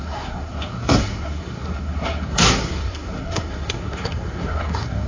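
Two loud, sharp knocks about a second and a half apart over a low steady rumble, with a few fainter clicks.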